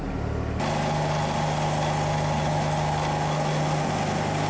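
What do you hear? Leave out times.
Wood-Mizer LT40 Wide bandsaw sawmill running with a steady engine drone.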